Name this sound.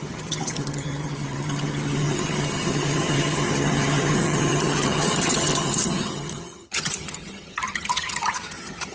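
pouring liquid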